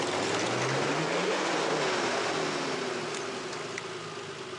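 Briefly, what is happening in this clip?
Nissan GU Patrol's engine working under load off-road.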